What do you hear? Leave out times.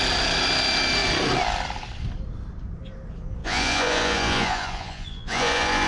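Electric fillet knife running in three bursts as it cuts crappie fillets along the backbone: a steady motor whine.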